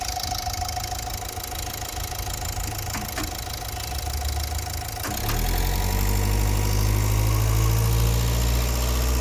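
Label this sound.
car engine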